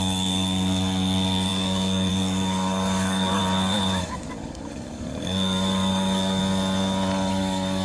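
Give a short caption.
Off-road SUV engine revving hard and unevenly as it drives through mud, rising and falling in pitch.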